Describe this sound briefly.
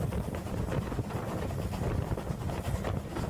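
LMS Ivatt Class 4MT 2-6-0 steam locomotive hauling its train, heard from the leading carriage: a steady, loud running noise of locomotive and wheels on rail, with wind on the microphone.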